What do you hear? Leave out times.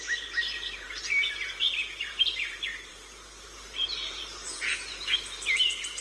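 Birds chirping and singing in many quick, overlapping high calls and trills.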